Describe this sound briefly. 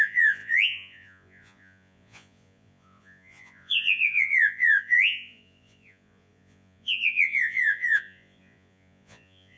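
Common iora singing in a series of about eight short phrases with pauses between them: quick falling trills, buzzy trilled notes and rising notes.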